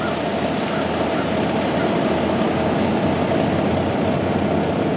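Heavy truck tractor's diesel engine idling steadily, a constant rumble with a hum in it.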